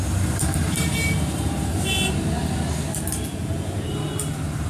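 Barber's scissors snipping a beard a few times, in sharp clicks, over a steady rumble of street traffic. A short vehicle horn toot sounds about two seconds in.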